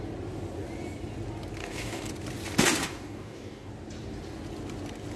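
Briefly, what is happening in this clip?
Plastic-wrapped multipacks of bottled water being dropped into a metal shopping trolley.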